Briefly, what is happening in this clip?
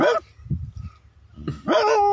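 A man imitating a big dog with his voice. He gives a quavering howl.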